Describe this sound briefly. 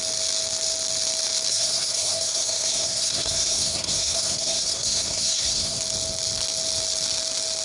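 Stick (MMA) welding arc burning a 3.2 mm 312 dissimilar-metal electrode at about 110 amps, laying a fillet weld on steel. It gives a steady crackling hiss, with a steady whine underneath.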